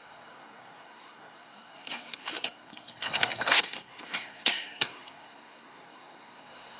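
A quick run of metal clinks and rattles as tools and bolts are handled on the aerator's steel tray, starting about one and a half seconds in, with a short metallic ring just before it stops about four and a half seconds in.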